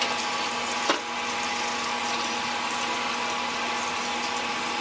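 Electric toothbrush buzzing steadily while teeth are brushed: a constant hum over a hiss, with one light knock about a second in.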